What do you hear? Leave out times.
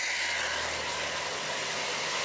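A tour bus passing close round a sharp bend: loud, steady engine and road noise.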